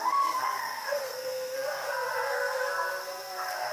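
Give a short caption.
A pack of foxhounds baying together, many overlapping howling voices.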